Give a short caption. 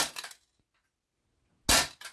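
Silver Magnum Research Baby Desert Eagle CO2 pistol, a non-blowback model, firing 4.5 mm steel BBs: thirteen sharp shots.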